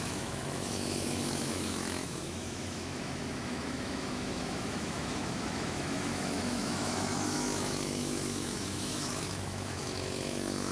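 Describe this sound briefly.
Several quarter midget race cars with Briggs & Stratton Animal single-cylinder four-stroke engines running at racing speed together on a dirt oval. The engines keep up a steady drone whose pitch drifts up and down as the cars lap and pass.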